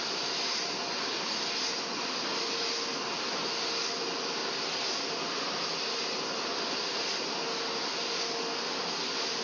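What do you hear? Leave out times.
1985 Heidelberg Speedmaster 102 SP six-colour offset printing press running: a loud, steady mechanical whir with a constant hum underneath.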